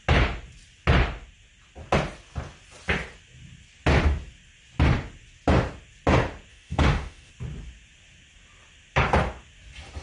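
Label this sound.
nail gun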